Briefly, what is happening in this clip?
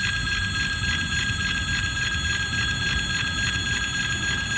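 An electric warning bell ringing steadily without a break, over the low rumble of a TEM2 shunting diesel locomotive's engine as it rolls slowly closer.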